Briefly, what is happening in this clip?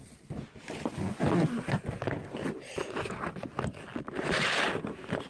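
Handling noise: scattered knocks, clicks and scrapes of things being picked up and moved.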